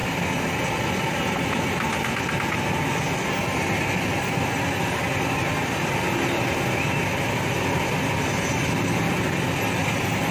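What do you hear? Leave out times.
A steady, engine-like drone runs throughout.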